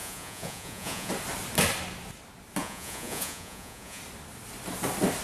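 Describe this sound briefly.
Bodies landing on gym mats and jiu-jitsu gis rustling as a grappling sweep is drilled.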